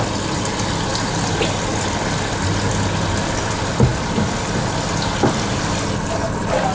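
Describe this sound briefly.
Kitchen tap running steadily into a stainless-steel sink while dishes are rinsed, with a few sharp clinks of metal bowls and frying pans being handled and set down.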